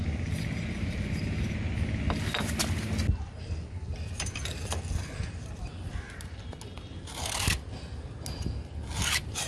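Handling noise from a wooden block and a steel ruler and square being set down and shifted on concrete: a sharp knock about three seconds in, then short scrapes and light taps over a low background rumble.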